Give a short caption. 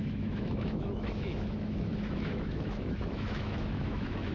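Boat motor idling with a steady low hum, mixed with wind buffeting the microphone and water noise.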